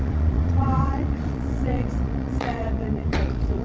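Two sharp smacks about two-thirds of a second apart, a little past halfway, over a steady low hum, with a few short vocal sounds from a woman before them.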